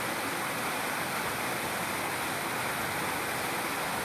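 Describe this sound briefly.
Water spilling over a small concrete weir and churning into the channel below: a steady, even rush of falling water.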